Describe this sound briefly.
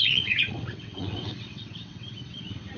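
Sooty-headed bulbuls giving repeated bursts of rapid, harsh chattering calls, with sudden wing flutters.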